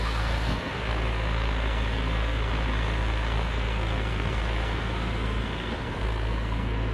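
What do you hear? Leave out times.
Heavy machine's engine running steadily at a constant speed, with a strong low drone throughout.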